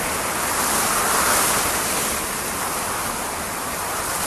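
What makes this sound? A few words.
ambient noise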